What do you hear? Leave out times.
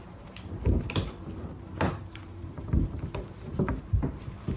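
Dull scissors snipping and clicking at a zip tie on a cloth shipping bag, with the bag being handled against the table: a string of irregular sharp clicks and knocks.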